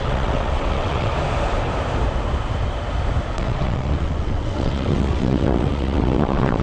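Wind rushing over the microphone, a loud steady rumble, with road noise from a van driving.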